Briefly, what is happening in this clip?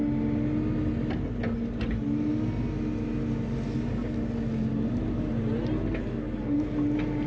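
Bobcat E35 mini excavator's diesel engine running steadily under load as it digs.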